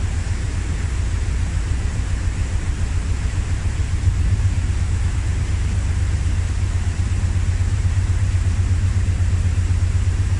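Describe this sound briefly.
A narrowboat's diesel engine running steadily with a deep low throb.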